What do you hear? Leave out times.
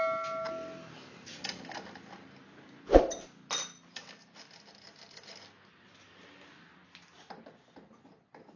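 Hammer blows driving a screwdriver against a car's rear brake drum hub.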